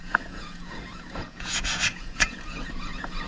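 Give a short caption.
A steady low motor hum.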